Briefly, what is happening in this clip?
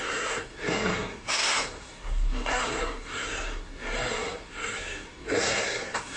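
A man breathing hard and fast, out of breath from exercise.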